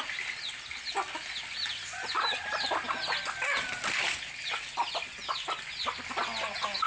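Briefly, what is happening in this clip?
Chickens clucking, with a rooster among them.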